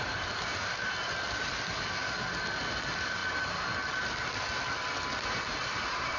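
H0 model train running on the layout's track, a Trix locomotive pushing a rake of IC coaches: a steady rolling noise with a faint high whine.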